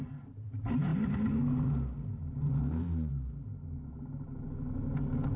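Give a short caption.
Yamaha Virago XV250's V-twin engine running, its pitch rising and falling several times as it is revved.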